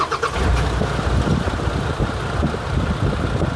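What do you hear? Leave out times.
Duramax diesel engine in a roll-off truck starting.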